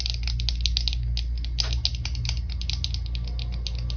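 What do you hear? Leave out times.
Wire-framed sunglasses with dangling raindrop charms handled and put on close to the microphone.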